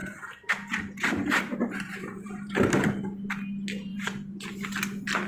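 A fiberglass bumper shell being handled and set down on concrete: a string of knocks and taps, the loudest about two and a half seconds in, over a steady low hum.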